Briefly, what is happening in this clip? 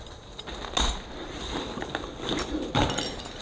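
Ice axes being swung into ice during climbing: a series of sharp, irregular chops and knocks, with light clinks of gear between them.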